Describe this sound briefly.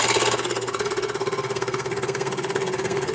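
1950s Delta Rockwell Homecraft scroll saw running steadily, its reciprocating blade cutting through aluminum plate.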